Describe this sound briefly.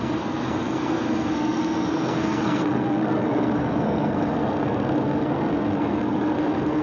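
BNSF coal train passing overhead.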